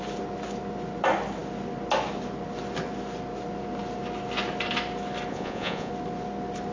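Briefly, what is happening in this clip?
Small clicks and clatter of a brush and a plastic tub being handled while soapy water is brushed onto a pressurised aluminium fuel tank to check for leaks.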